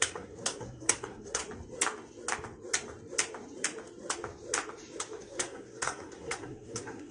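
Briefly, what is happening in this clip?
Jump rope skipping.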